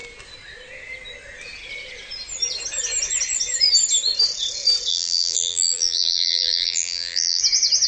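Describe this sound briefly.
Birds chirping in the background: rapid high trills and chirps, with softer, lower calls repeating.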